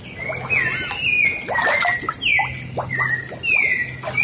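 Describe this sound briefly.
Birds calling over and over in short notes that slide down in pitch, with water splashing as a swimmer moves through the pool, over a steady high hiss.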